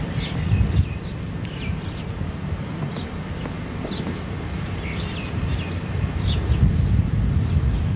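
Small birds chirping: short, falling chirps repeating every half second or so, over a steady low rumble.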